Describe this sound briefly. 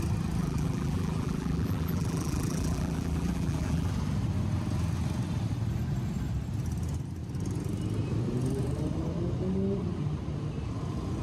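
Suzuki scooter riding slowly through city traffic: steady engine and road noise with passing cars and motorcycles.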